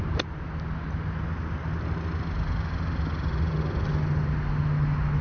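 A 60-degree wedge striking a golf ball: one sharp click about half a second in, then a steady low hum.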